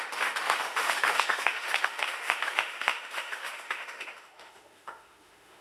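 Audience applauding, fading out after about four seconds; then two single knocks.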